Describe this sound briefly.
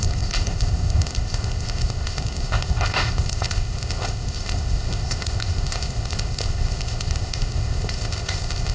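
Wood logs burning in a fireplace: irregular sharp crackles and pops over a low, steady rumble.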